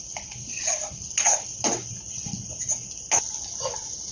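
Spatula stirring tomatoes in a kadhai, knocking against the pan in a few sharp, scattered taps with soft scraping between them.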